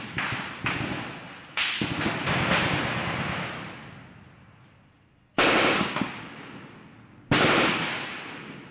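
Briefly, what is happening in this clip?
Rifle gunfire.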